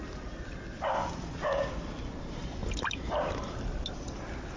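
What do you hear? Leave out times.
Hand splashing and sloshing in shallow water, with drips and a few short, sharper splashes or knocks.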